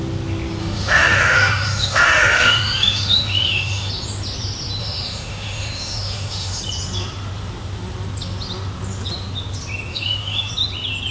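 Two harsh, crow-like caws about a second in, then small songbirds chirping and singing high and thin over the low steady rush of a mountain stream in a forest.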